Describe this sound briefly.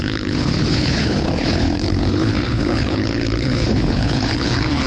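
Several motocross bike engines revving hard as riders race past over jumps, their pitch rising and falling as each bike accelerates and lifts off.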